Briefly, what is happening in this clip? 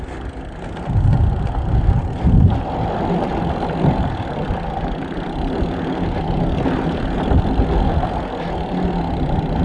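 Mountain bike being ridden, heard from a camera on the rider.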